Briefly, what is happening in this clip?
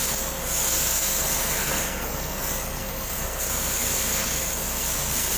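Cloth rag rubbing and wiping over engine parts in a few short spells, over a steady hiss and a faint steady hum.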